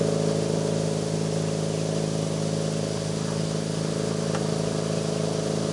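Motorboat engine running steadily with a low, even hum that fades slightly.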